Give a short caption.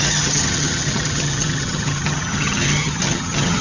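Trials motorcycle engine idling.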